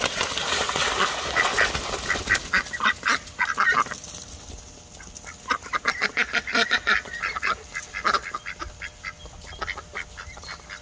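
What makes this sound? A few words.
duck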